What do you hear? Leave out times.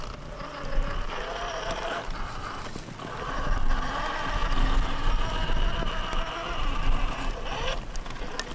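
Sensored brushless motor and geared drivetrain of a Traxxas TRX-4 Sport RC rock crawler whining under load as it climbs rock. The whine comes in uneven surges, its pitch rising and falling with the throttle.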